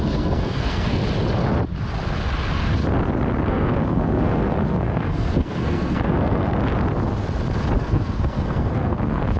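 Heavy wind buffeting the camera microphone while skiing fast downhill, with the hiss of skis sliding and carving over groomed snow.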